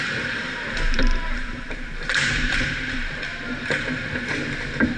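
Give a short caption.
Ice hockey play right at the goal: skates scraping on the ice and sharp clacks of sticks and puck.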